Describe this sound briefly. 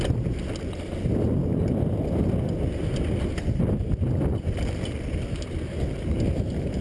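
Wind rushing over the microphone and the rumble of a downhill mountain bike rolling fast on a dirt jump trail, with occasional sharp knocks from bumps and landings.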